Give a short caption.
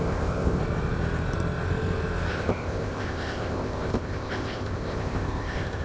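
Motorcycle engines running steadily at low revs: the KTM RC390's single-cylinder engine under the camera, with other bikes and a van nearby, as they creep through a water crossing.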